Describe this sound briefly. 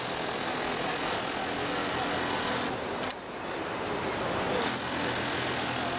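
Jooke automatic pocket-setter sewing machine stitching a pocket, the needle running steadily.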